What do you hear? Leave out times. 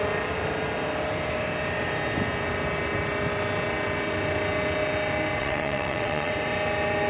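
Rescue-boat davit winch running steadily, a continuous machine hum with several steady whining tones over a noisy background.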